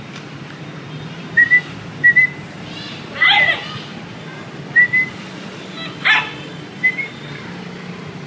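Alaskan Malamute puppy giving short high whimpers in quick pairs, four times, with a louder yelp about three and a half seconds in. A sharp click comes near the end.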